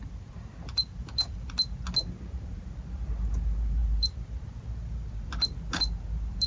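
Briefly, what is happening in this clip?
Keys of a Seiko UC-2200 controller keyboard being pressed one by one at an irregular typing pace, each press giving a short, high key beep.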